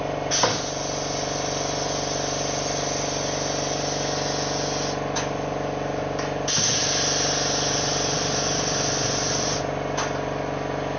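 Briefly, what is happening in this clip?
Pneumatic screen-printing machine for plastic bags cycling.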